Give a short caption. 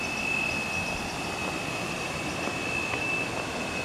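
Steady rushing of river water over rocks from a small cascade, heavy in the low end, with a thin, steady high-pitched whine running through it.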